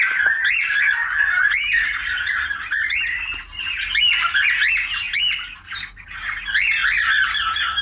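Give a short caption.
Cockatiel courtship chatter: a dense, nearly continuous run of squawks and chirps.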